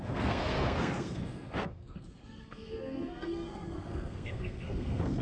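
Wind buffeting the microphone of a camera mounted on a Slingshot ride capsule as it swings through the air, with a loud rush about half a second in and a heavy low rumble throughout.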